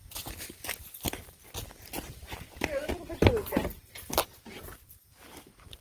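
Footsteps of a person walking over pine needles and dry leaves, heard as a run of short, uneven knocks, with brief voices a little past the middle.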